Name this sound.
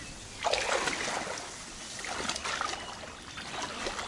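wading footsteps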